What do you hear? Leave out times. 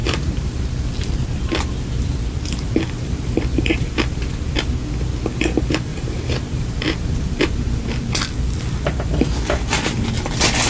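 Close-miked biting and chewing of a soft homemade mini cupcake, with many small sharp mouth clicks and some crunch.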